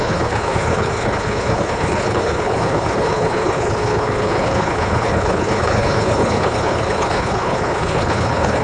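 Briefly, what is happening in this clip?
Tractor diesel engine running steadily in low gear while pulling a tine cultivator through sandy soil.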